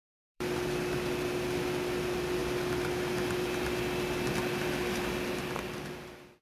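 Model locomotive running along its track: a steady hum over hiss with a few faint ticks. It fades out near the end.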